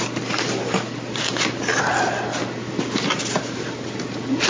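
Cardboard box flaps and packing paper being handled: light scattered rustles and taps, then a louder crinkling of the packing paper starting near the end.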